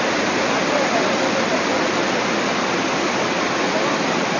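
Steady rush of water from a FlowRider surf simulator, its pumped sheet of water pouring up the ramp.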